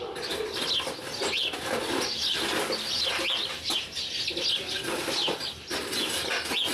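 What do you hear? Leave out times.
Small birds chirping repeatedly, short falling calls over irregular rustling and clicking.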